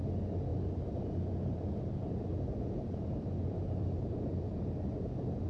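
Steady low rumble of Boeing 737-800 cabin noise in flight on approach, the engines and airflow heard from inside the passenger cabin.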